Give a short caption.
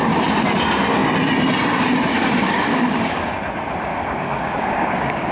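Passenger train passing close by at speed, a steady rush and clatter of wheels over the rails.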